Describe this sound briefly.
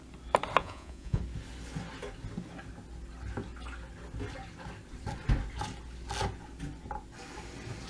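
Kitchen knife cutting vegetables on a wooden cutting board, with scattered knocks and clatter of dishes.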